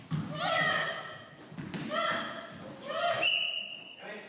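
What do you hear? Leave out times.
Karate sparring: bare feet thudding on foam mats.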